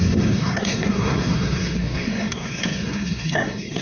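A metal fork and a plastic spoon stirring a mayonnaise-dressed salad in a bowl, with a few sharp clinks of the utensils.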